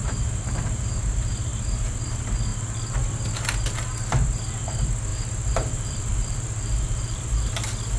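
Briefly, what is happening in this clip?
Scattered knocks and clicks of hard plastic parts being handled and fitted together while a plastic storage chest is assembled.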